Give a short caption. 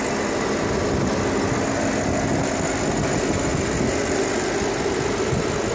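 BMW Alpina B6's twin-turbo 4.4-litre V8 idling steadily, heard close over the open engine bay.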